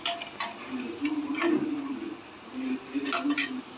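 Perforated steel skimmer ladle scraping and clinking against the aluminium pressure cooker as sliced onions are stirred in hot oil, with about five sharp clinks. The onions are being sautéed until browned.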